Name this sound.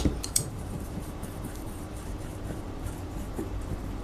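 chopsticks stirring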